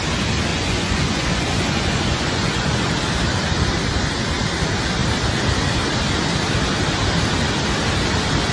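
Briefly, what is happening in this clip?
Floodwater rushing out of an open dam spillway.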